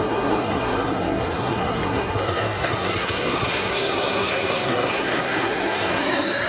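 Railway train running at speed: a steady rushing rumble with faint high squeals that slide down in pitch near the end.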